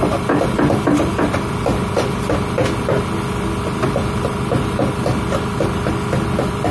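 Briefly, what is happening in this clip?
Handheld power tool hammering at the rusted sheet metal of a car's rocker panel: a steady running hum with rapid, irregular sharp metal clacks.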